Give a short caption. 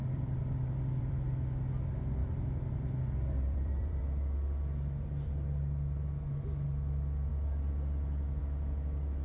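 Engines of a high-speed passenger boat droning steadily while cruising at speed, heard from on board.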